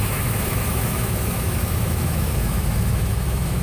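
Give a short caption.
Ex-military Hummer M998's diesel V8 running steadily as it drives, heard from inside the cab.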